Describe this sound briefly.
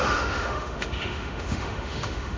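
Birds calling: a few short chirps.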